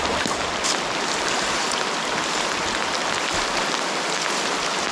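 Steady rain falling on the surface of a flowing river, an even hiss of many small drops. A sharp click about half a second in, and a fainter one near the end.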